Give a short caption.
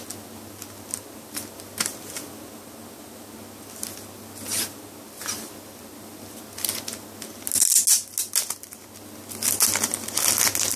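Plastic shrink-wrap torn open on a CD jewel case.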